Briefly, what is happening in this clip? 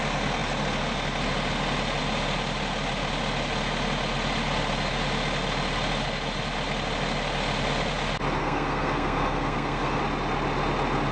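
Large truck engines idling.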